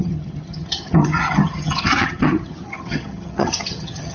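Water splashing out of a tipped plastic bucket onto a wet concrete floor, with about five irregular wet slaps and splashes.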